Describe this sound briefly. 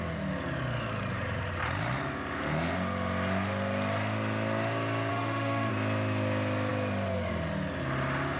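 Detroit Diesel engine being run up: a series of quick rev blips.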